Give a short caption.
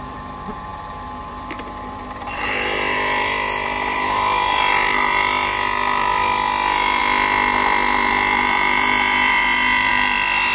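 Small electric grinder's motor spinning its grinding wheel with a steady high whine, while a carbide-tipped planer blade is ground against the wheel.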